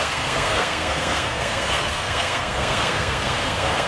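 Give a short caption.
Kīlauea lava fissure erupting: a steady rushing roar, like surf, from lava fountaining and spattering, with many sharp crackles and pops through it and a low rumble underneath.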